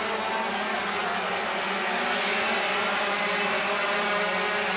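A pack of 250cc two-stroke Grand Prix racing motorcycles running past together, many engine notes overlapping into one steady, loud sound.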